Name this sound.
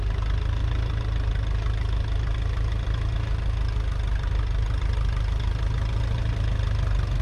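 tractor engine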